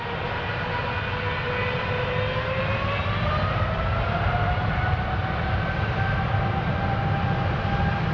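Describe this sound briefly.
Boeing 777-300ER's GE90 turbofan engines spooling up to take-off thrust.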